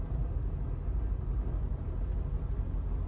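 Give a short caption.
Trabant 601's two-stroke twin-cylinder engine running steadily as the car drives along, heard from inside the cabin together with road noise.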